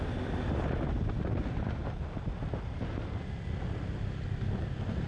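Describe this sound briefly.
Honda scooter riding along a road: its small engine running steadily under the rider, with tyre and wind noise on the microphone.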